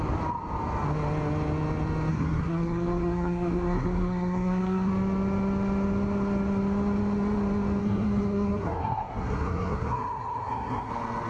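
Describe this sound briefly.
Racing kart engine at speed, heard close from on board the kart.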